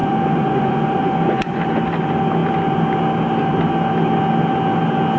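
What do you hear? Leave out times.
Ski tow's bullwheel station machinery running.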